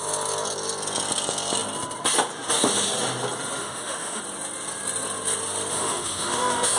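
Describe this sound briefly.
Automatic pouch packing machine with its weigher running: a steady mechanical hum broken by repeated clicks and clacks from its moving parts.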